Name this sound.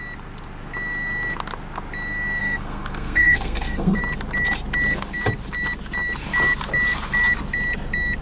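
car chime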